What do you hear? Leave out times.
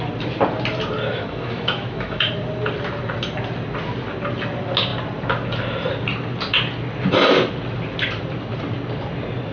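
Two people eating rice and curry with their fingers from steel plates: scattered small clicks and soft wet sounds of hands mixing food on the plates and of chewing.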